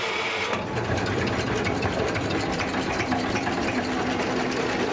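Kromhout 3LSD three-cylinder diesel engine idling shortly after a cold start, a steady even clatter of regular ticks that takes over about a second in.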